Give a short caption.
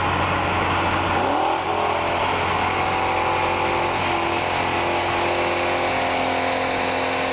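2010 Chevrolet Camaro SS's 6.2-litre V8, with Borla long-tube headers and a straight-piped exhaust, driving at speed under a loud rush of wind and road noise.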